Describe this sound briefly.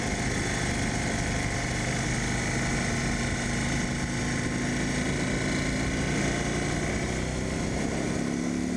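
Harley-Davidson Street Glide V-twin under way, heard from low on the engine guard, with wind rushing over the microphone.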